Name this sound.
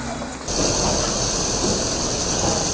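airport apron noise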